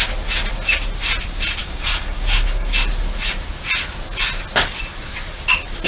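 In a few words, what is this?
ratchet wrench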